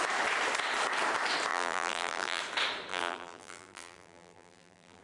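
Audience applauding, dying away about three seconds in to a few scattered claps.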